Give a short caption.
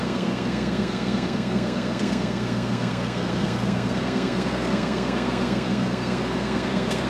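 TYM tractor's diesel engine running steadily, an even hum with no change in speed, while it drives the hydraulics of a tree-shear attachment trimming a small tree.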